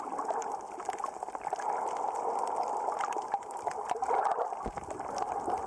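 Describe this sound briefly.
Underwater sound picked up by a camera in its waterproof housing: a steady, muffled water rush with many fine crackling clicks, and a few dull low bumps.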